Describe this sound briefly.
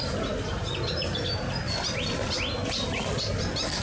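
Tropical forest ambience with many birds chirping.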